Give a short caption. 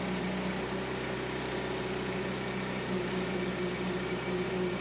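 Woodland Mills portable band sawmill running steadily under load, its gas engine driving the band blade through a log as the mill head is pushed along the cut.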